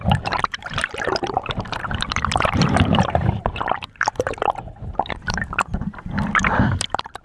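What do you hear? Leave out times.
Water sloshing and gurgling around a GoPro camera held just underwater, coming in uneven surges, with many scattered sharp clicks and crackles.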